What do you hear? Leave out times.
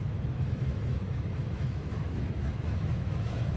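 Double-stack intermodal train's well cars rolling past: a steady, loud rumble and clatter of steel wheels on rail.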